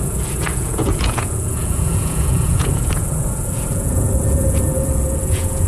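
Crickets chirping in a steady high-pitched trill, with a few sharp clicks and knocks in the first half, the loudest just after a second in.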